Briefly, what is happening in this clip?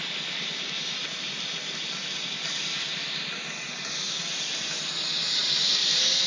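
Electric E-Flite F4U Corsair RC warbird flying past, its brushless motor and propeller giving a rushing whoosh.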